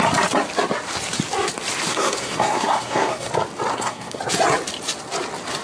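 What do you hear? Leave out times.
Rottweiler making short throaty vocal noises as it grabs and tugs at a rope-hung tyre swing, with irregular scuffs and knocks from its feet in dry leaves and the tyre.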